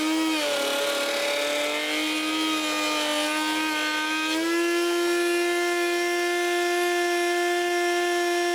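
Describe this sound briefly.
A table-mounted router spins up and runs at a steady high whine.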